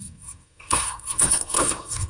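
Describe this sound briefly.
A metal pick or blade scraping and chipping crusted rust and dirt off a corroded steel pistol frame.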